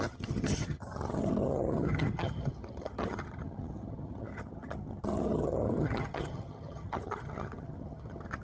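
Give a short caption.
Skateboards rolling on concrete, with sharp clacks of boards popping and landing and several longer grinding scrapes of decks boardsliding along a concrete curb and a rail.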